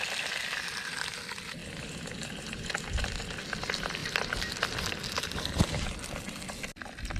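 A whole flounder sizzling in a hot pan on a gas camping stove: a steady frying hiss peppered with pops and crackles, with the scrape and knock of a wooden spatula pressing the fish down.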